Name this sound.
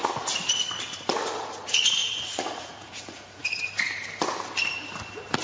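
tennis ball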